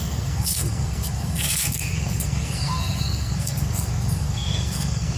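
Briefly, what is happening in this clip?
Outdoor ambience.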